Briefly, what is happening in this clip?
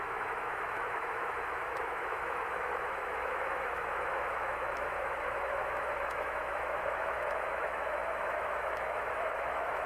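Radio-link hiss from the Apollo 16 lunar module's open microphone, with a hissing tone that rises slowly and steadily in pitch throughout. The narrator is 99% sure this is the sound of the ascent engine firing as the ascent stage climbs away from the Moon.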